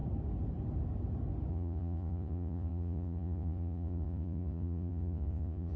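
Airbus A350-900's Rolls-Royce Trent XWB engines at takeoff thrust, heard inside the cabin as a loud, steady low rumble mixed with airflow, with a faint steady whine above it, during the climb just after liftoff.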